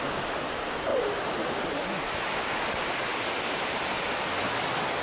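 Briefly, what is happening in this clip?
Sea surf washing onto a sandy beach: a steady rushing hiss of small breaking waves.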